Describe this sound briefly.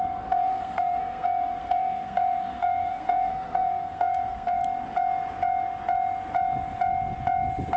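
Japanese level-crossing warning bell ringing in a steady, even rhythm of repeated single-pitched dings, sounding while the barriers are down for an approaching train.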